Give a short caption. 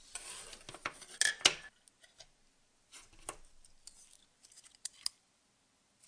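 Hands handling a sensory toy, making scattered scratchy, crinkly handling noises in short bursts.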